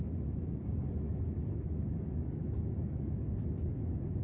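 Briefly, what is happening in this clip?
Boeing 787-8 cabin noise in flight: a steady, even drone of engine and airflow, mostly low in pitch, heard from a window seat beside the wing.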